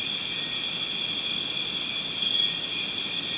Iracambi - dusk
recorded at Iracambi, a NGO dedicated to preserve and grow the Atlantic Forest